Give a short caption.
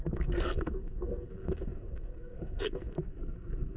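Water sloshing and gurgling close to the microphone, over a steady low rumble, with scattered clicks and knocks.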